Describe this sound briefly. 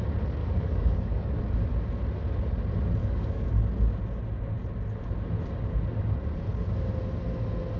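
Car driving on a narrow paved road, heard from inside the cabin: a steady low engine and tyre rumble with a faint steady hum.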